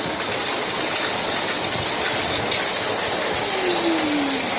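Heavy rain pouring steadily onto a wet paved courtyard: a constant, even hiss of rain.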